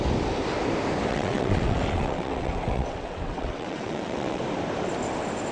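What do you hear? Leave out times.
Sea surf washing over a rocky shoreline, with wind buffeting the microphone.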